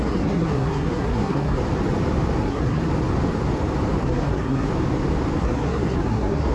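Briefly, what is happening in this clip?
Steady low rumble of background room noise, even throughout, with no distinct events.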